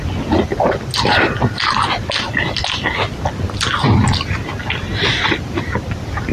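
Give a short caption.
A person chewing raw apple: irregular crisp crunches throughout.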